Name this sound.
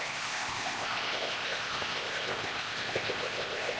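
stream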